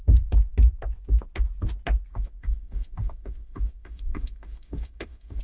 Running on a carpet over wood floor
carpet, fast, floor, footsteps, run, running, shoes, sneakers, steps, wood